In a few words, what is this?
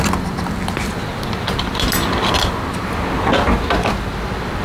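tools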